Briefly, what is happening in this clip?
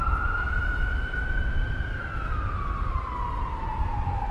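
Emergency vehicle siren sounding a slow wail.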